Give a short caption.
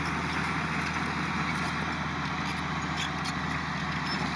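Diesel dump truck engine running steadily.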